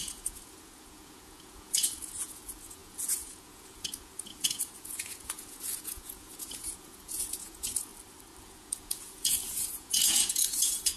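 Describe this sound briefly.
Snap-off utility knife cutting a slot into a glitter sticker sheet on a board.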